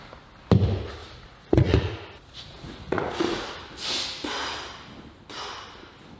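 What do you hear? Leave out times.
A lifter breathing hard during heavy incline dumbbell presses with 40 kg dumbbells.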